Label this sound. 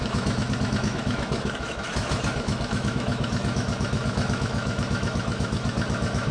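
small engine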